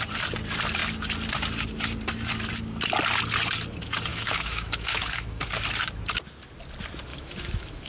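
Wet mud being scooped and scraped by hand inside a dug hole: a quick, irregular run of wet slaps and scrapes that stops about six seconds in.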